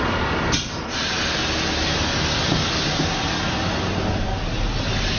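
Concrete mixer truck's diesel running, a steady rumble under a loud, even hiss, with a short knock about half a second in.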